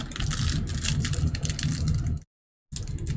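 Foil wrapper of a baseball card pack crinkling and crackling as it is handled and torn open by hand, with a brief dropout about two and a half seconds in.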